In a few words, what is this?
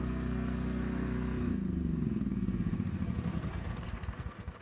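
excavator engine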